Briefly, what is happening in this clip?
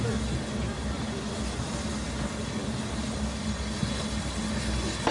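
Narrow-gauge steam locomotive Dolgoch, an 0-4-0 well tank, standing at the platform with steam hissing steadily under a low hum.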